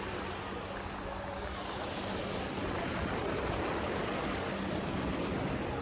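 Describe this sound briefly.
Sea surf washing onto a sandy beach, swelling and ebbing, with wind buffeting the microphone.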